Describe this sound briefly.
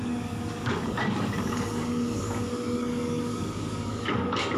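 Sumitomo hydraulic excavator's engine running steadily while its bucket digs into rocky nickel ore, with scattered clanks and knocks of bucket and rock.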